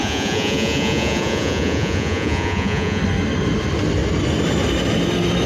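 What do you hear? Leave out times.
Two coupled Class 323 electric multiple units pulling out and gathering speed past the platform: a steady rumble of wheels on rail with a faint rising whine from the traction motors.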